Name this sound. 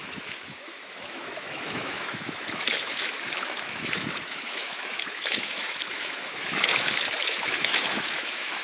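sea waves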